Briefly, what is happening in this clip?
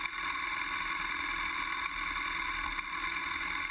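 BMW F800GS motorcycle's parallel-twin engine running at steady revs while the bike rides over a grass trail.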